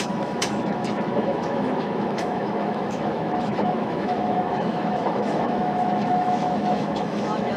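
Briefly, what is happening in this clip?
Inside a Class 185 diesel multiple unit running at speed: a steady rumble from the underfloor diesel engine and running gear, with a held whine and scattered clicks from the track.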